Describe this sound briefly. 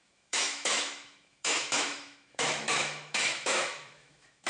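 Rubber mallet striking the steel joints of a metal bed frame to seat them, in quick groups of two to four blows with short pauses between, each blow ringing briefly in the metal.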